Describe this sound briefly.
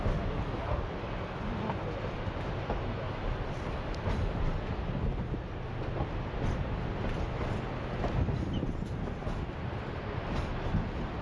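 Narrow-gauge passenger train running along the track, heard from on board: a steady rumble of the coaches and wheels on the rails, with a few faint clicks.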